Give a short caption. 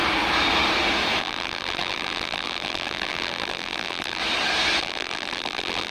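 Boeing 787-8 Dreamliner's twin turbofan engines running at low thrust while the airliner taxies, a steady jet rush with a faint low hum under it.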